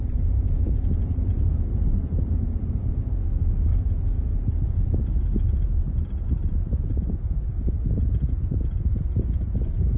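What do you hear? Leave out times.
Steady low rumble of road and engine noise inside a car's cabin as it drives on an unpaved mountain road.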